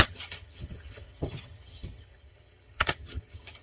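Small hard holster parts being handled and set down on a workbench mat: a few light clicks and knocks, with a cluster near the start, two more around one and a half seconds in, and a last group about three seconds in.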